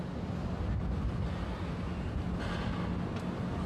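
Steady outdoor background rumble with wind buffeting the microphone, a faint steady hum beneath it, and a brief soft hiss about two and a half seconds in.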